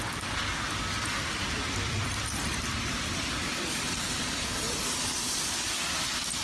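Steady hiss of rain and car traffic on a wet road.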